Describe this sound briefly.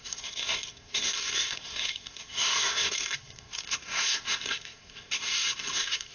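Cheetos being crushed and ground under the soles of high-heeled sandals on a hard floor: a continuous, irregular crunching and crackling of the crumbling snacks.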